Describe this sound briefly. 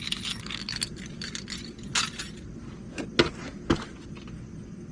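Metal tools and parts clinking and jangling.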